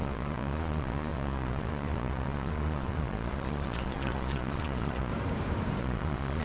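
Steady low rumble of wind buffeting the microphone, with no speech.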